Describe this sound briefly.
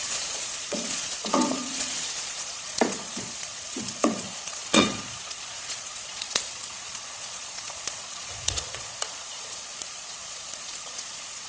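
Chopped onion and garlic sizzling steadily in hot oil in a stainless steel pot.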